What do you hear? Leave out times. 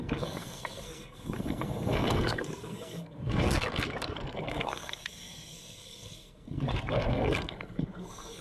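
A scuba diver breathing through a regulator underwater.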